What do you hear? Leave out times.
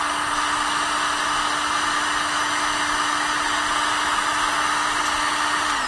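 Electric heat gun running steadily, its fan blowing with a steady motor hum, heating a heat-shrink butt connector so the sleeve shrinks around two spliced wires.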